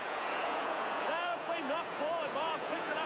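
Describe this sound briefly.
Large stadium crowd shouting and cheering, many voices overlapping at a steady level.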